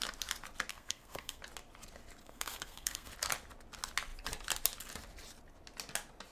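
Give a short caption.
Crinkling of a 1984 Topps wax-paper pack wrapper being peeled open and the cards pulled out by gloved hands.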